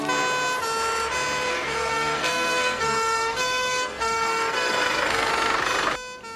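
Two-tone emergency siren of a Ford Transit ambulance passing close at speed, the two notes alternating about once a second over the rush of the van going by. The road noise cuts off sharply near the end, leaving the siren sounding fainter.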